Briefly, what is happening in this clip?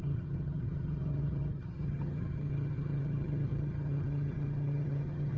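Bajaj Dominar 400's single-cylinder engine running steadily under way.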